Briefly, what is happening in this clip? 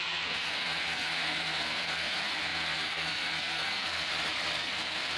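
Electric power drill boring into the wall through the air conditioner's metal wall-mounting bracket, running steadily with a motor hum and a rough grinding hiss.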